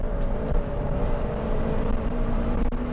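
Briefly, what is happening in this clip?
Inside the cabin of a Honda Civic Type R (FN2) on the move: steady road and tyre rumble with the engine running underneath.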